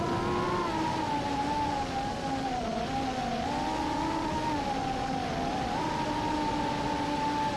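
3-inch FPV quadcopter's motors and props whining as a stack of tones that follow the throttle. The pitch dips sharply at the start, climbs back within about a second, holds with small wobbles, then drops again near the end.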